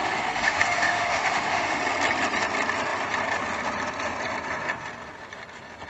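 A 16mm-scale garden railway locomotive hauling a rake of tipper wagons: its motor and gears whirring and the wheels clicking and rattling along the track. It fades away about four and a half seconds in as the train runs off.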